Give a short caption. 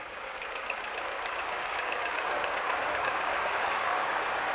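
A vehicle passing by.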